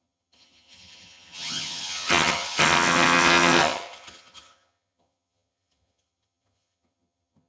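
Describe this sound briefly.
Cordless impact driver driving wood screws down through floorboards into a timber brace fixed beneath a loose board. It goes in separate runs.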